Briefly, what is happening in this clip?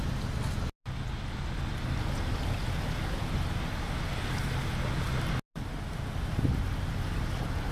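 Steady wind and harbour-water noise.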